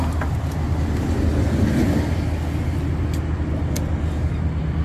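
Steady low rumble of motor traffic, with a few short sharp clicks over it.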